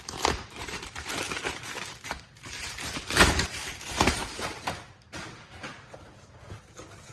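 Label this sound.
packaging wrap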